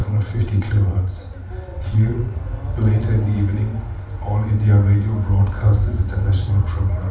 berlin, lychener straße: ausland - the city, the country & me: udo noll performs -surfing the gray line-
udo noll performs -surfing the gray line- during the evening -fields of sound, fields of light- curated by peter cusack
the city, the country & me: february 6, 2015